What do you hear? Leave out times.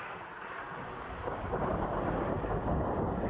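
Rolling thunder from a nearby lightning strike.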